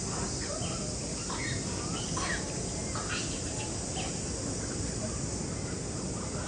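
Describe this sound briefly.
Short, high chirping animal calls scattered over a steady outdoor hiss.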